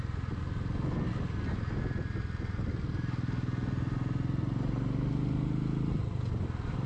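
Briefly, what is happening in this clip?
Motorcycle engine running steadily under way.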